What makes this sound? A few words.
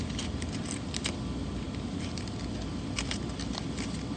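paper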